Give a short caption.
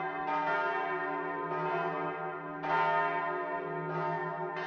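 Several swinging bronze church bells ringing together in a peal, their strikes overlapping over a steady low hum.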